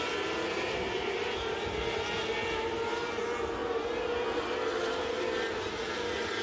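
A pack of 600cc wingless micro sprint cars running together on a dirt oval, their motorcycle-type engines blending into one steady, unbroken drone.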